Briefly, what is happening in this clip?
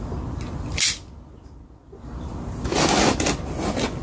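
A box cutter and a plastic blister pack being handled: a few sharp clicks.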